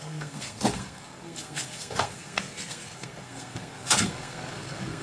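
About four light clicks and knocks of metal and plastic bulb parts being handled at a hand-lever press, the loudest about four seconds in.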